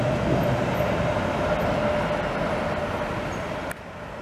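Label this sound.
tram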